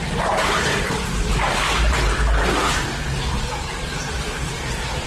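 Steady running water echoing in a brick storm-drain tunnel, with a few short scuffs. About one and a half seconds in comes a deep rumble from trucks passing on the street overhead.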